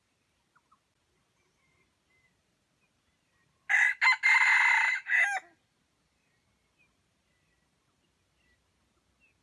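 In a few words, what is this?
rooster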